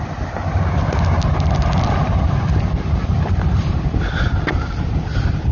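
Uneven low wind rumble on the microphone outdoors, with a few light clicks scattered through it.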